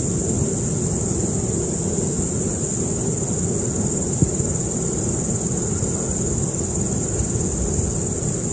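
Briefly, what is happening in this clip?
Crickets chirring steadily in a high-pitched continuous drone, over a low steady background rumble.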